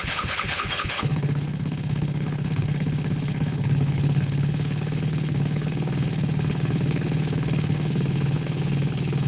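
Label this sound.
scooter engine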